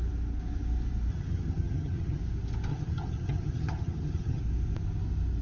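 Engine idling with a steady low rumble, with a few light clanks of footsteps on metal stair treads about two and a half to three and a half seconds in.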